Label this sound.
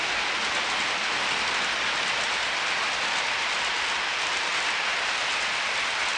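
model train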